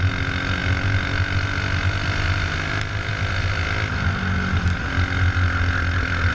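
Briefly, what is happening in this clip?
Racing kart engine running hard on track.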